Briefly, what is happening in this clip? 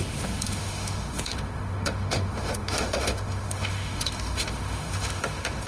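Irregular small clicks and taps of a screwdriver working the screws that hold a circuit board, with wires and metal parts being handled.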